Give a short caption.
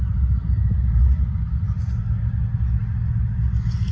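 A steady low rumble.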